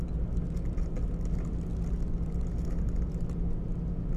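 Steady low machine hum with a constant pitch, and faint light crinkles of a plastic plant sleeve as a potted orchid is handled.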